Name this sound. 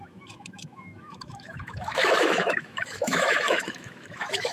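water splash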